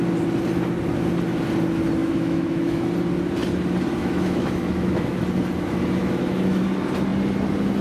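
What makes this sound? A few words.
diesel locomotive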